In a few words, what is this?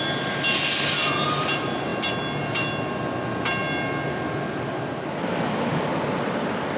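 train horn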